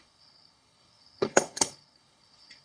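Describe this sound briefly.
Sharp metallic clinks of hand tools and alternator parts being handled and set down.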